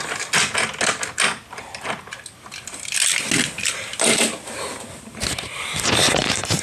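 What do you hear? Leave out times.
Scattered light clicks and taps from small hard objects being handled.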